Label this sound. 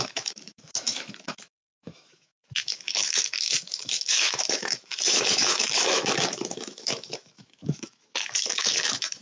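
wrapper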